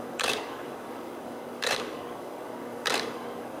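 Shutter of a tripod-mounted DSLR firing three single frames, each a short sharp click, about 1.3 seconds apart.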